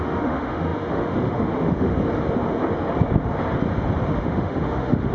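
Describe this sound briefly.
Wind buffeting the microphone over the steady rumble of diesel wheel loaders and dump trucks working in a rock quarry.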